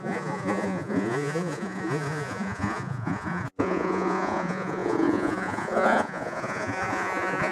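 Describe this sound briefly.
Enduro dirt-bike engine riding off-road, its pitch rising and falling again and again as the throttle is worked, with knocks and rattles from the rough ground.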